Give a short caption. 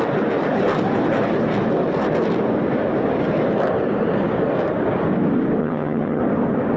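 Jet noise from Blue Angels Boeing F/A-18 Hornets flying overhead in formation.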